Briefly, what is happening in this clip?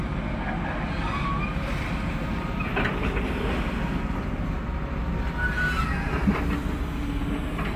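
Excavator's diesel engine running steadily, with scattered scrapes and knocks as the bucket digs and loads soil into a dump truck.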